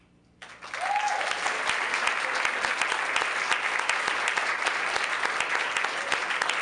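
Audience applauding, a dense clatter of many hands that starts suddenly about half a second in.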